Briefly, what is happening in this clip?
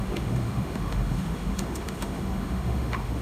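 Small scattered clicks and ticks of a hand screwdriver driving screws back into the circuit board of an opened remote controller, with its plastic case being handled.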